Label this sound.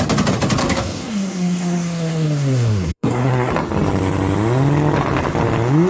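car engine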